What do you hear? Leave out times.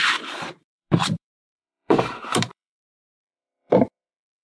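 Small magnetic sphere balls clicking and rattling as they snap together.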